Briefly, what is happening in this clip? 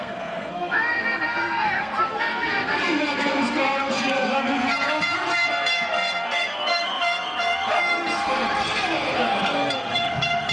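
Men's voices shouting and calling across an open football pitch.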